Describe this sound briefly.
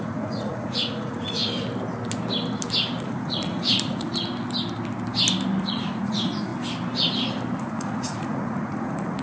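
House sparrows chirping: many short, high cheeps spread through the whole time, over a steady low hum.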